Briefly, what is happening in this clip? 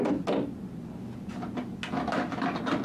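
Small doll-chair parts being grabbed from a plastic bucket and set down one after another on a tabletop parts mat, making quick, irregular clattering knocks and clicks.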